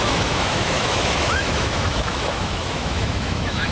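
Ocean surf washing and breaking in the shallows, with wind rumbling on the camcorder microphone.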